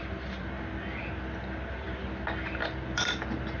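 A few light clicks and clinks as a small paint jar and its lid are handled and the lid is wiped clean with a tissue, three in the second half, the loudest just after three seconds in.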